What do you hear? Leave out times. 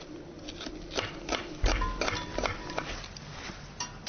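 Knife cutting green peppers on a wooden cutting board.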